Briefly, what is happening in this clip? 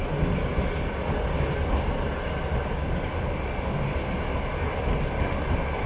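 Long-distance passenger train running along the track, heard from aboard the carriage: a steady rumble of wheels on rails.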